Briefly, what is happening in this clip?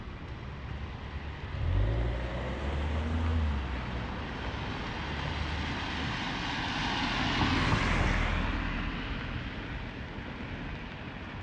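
A vehicle passing on a wet street.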